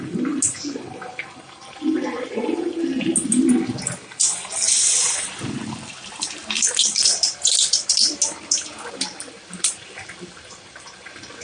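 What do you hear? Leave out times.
Batter-coated chayote slices frying in hot oil: sizzling and crackling.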